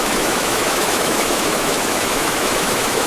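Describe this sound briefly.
Fast river current rushing over rocks in a shallow riffle close by: a steady, even rush of water.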